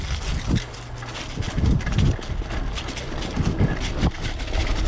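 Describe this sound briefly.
Mountain bike ridden fast down a dirt trail strewn with dry leaves, heard from a camera riding along: wind rushing over the microphone, tyres rolling on dirt and leaves, and the bike rattling, with several sharp knocks over bumps.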